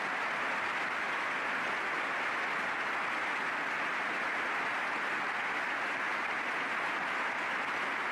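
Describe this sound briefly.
Long, steady applause from a large audience of legislators clapping.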